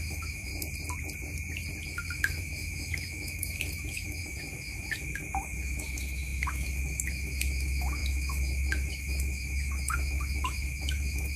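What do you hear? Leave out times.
Water trickling and dripping from a tap into a plastic basin full of water, with many quick, irregular plinks and small splashes on the surface. A steady high-pitched whine and a low hum run behind it.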